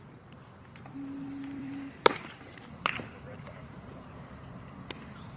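Bat cracking off a baseball hit on the ground about two seconds in, the loudest sound, followed under a second later by a sharper knock of the ball into a leather glove and a fainter pop a couple of seconds after. A short steady low hum comes just before the crack.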